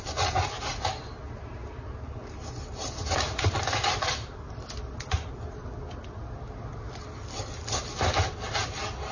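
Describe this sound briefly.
Large kitchen knife slicing raw pork belly on a plastic cutting board: a rubbing, sawing sound as the blade works through the meat, with irregular sharp taps where it strikes the board.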